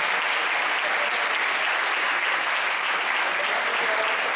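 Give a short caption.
An audience applauding steadily in a hall, with a few voices calling out over the clapping.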